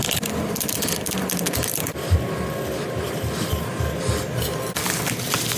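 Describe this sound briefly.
Small thin plastic bags crinkling as glitter is shaken out of them into a bowl.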